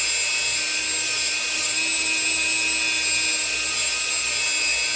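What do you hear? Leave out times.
Small high-speed rotary tool spinning up quickly, running with a steady high whine.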